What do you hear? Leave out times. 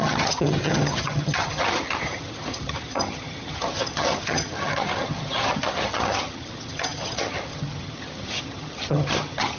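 A cat batting a fridge magnet about on a refrigerator door: irregular clicks, taps and light clatters of the magnet and her paws against the metal door, some louder knocks among them.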